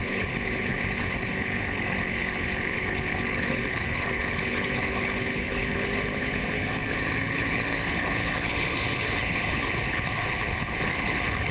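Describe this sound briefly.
2007 Ducati Monster S4RS's 998 cc L-twin engine with a Termignoni exhaust, running at speed, its pitch rising and falling with the throttle through a series of curves. Wind noise over the microphone.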